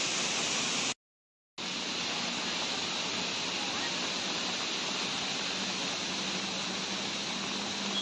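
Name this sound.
waterfall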